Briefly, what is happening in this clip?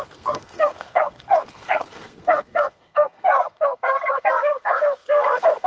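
Two young beagles giving tongue in fast, repeated chop barks while running a marsh rabbit's scent trail, a sign they are on the line.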